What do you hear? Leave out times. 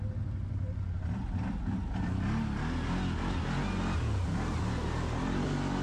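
ATV engine running as the quad rides along, its pitch rising and falling with the throttle.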